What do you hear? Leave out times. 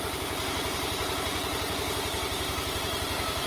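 Band sawmill running steadily, its blade cutting through timber over a constant machine hum.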